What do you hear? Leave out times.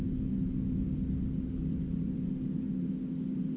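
A steady, loud low mechanical drone with a constant hum running through it.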